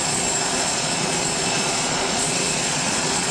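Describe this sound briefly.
Steady jet whine from Air Force One, a Boeing 747: several even, high tones over a rushing noise, with no change in level.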